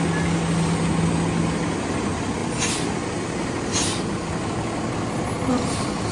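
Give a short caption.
Peterbilt 320 garbage truck's engine running at a steady low speed as the truck creeps closer, growing gradually louder.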